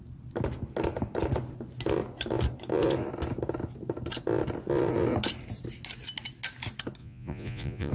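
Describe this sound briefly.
Hand tools clicking, tapping and scraping against a John Deere 4440 water pump as its cover, stuck to the housing by gasket glue, is worked loose. The knocks are irregular.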